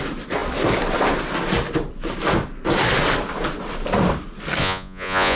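Fabric carry bag rustling and scraping in irregular bursts as a folded camping chair is pulled out of it, the loudest bursts about three seconds in and again near the end.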